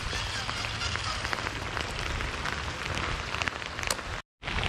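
Steady, calm rain falling, an even hiss with scattered raindrop ticks. The sound drops out completely for a split second about four and a half seconds in.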